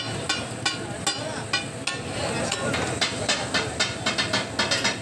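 Steel spatulas clacking rhythmically on a large flat iron griddle, the chopping beat of katakat cooking, over the sizzle of butter and meat. The strikes come about three a second, quickening to four or five a second about halfway through.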